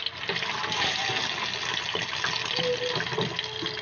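Sliced sweet potatoes frying in hot oil in a pan: a steady sizzling hiss with many scattered small crackles.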